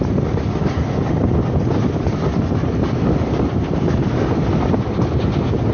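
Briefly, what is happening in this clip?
A steam-hauled railway carriage running steadily along the track, heard from an open window: a low rumble from the wheels and track, with wind buffeting the microphone.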